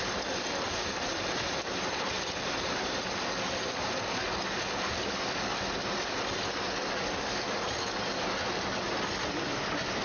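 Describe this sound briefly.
Mechanised korai grass mat loom running, a steady rapid metallic clatter from its weaving mechanism.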